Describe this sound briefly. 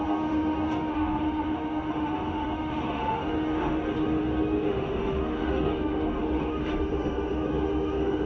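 Rhaetian Railway metre-gauge passenger train running, heard from inside the coach: a steady rumble with a constant hum.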